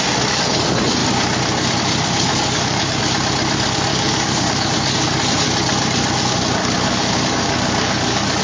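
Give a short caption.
Massey Ferguson TEF-20's four-cylinder diesel engine running steadily as the tractor drives along, pulling a tyre-and-pallet drag over a gravel road.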